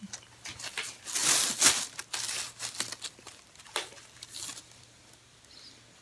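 A plastic bag crinkling and rustling as hands dig through it for baked cornstarch chunks, in short irregular bursts, the loudest about one and a half seconds in.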